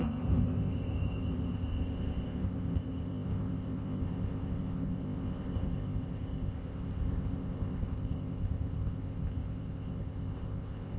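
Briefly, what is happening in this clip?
Boeing 737-400's CFM56 jet engines at takeoff thrust, heard inside the cockpit.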